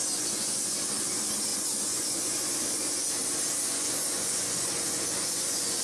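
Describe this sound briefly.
Steady, high-pitched chattering and squeaking of a large bat colony roosting.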